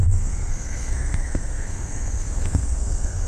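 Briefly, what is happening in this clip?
Forest ambience: insects drone steadily at a high pitch, over a low rumble with soft knocks and a few faint chirps.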